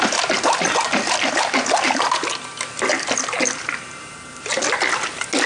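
Broth and flour sloshing inside a closed glass canning jar shaken hard by hand, in quick irregular splashes with a short pause about four seconds in. The sound of a flour slurry being shaken until lump-free to thicken a stew.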